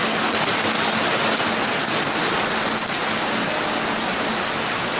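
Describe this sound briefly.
A heavy downpour of rain, a steady dense hiss.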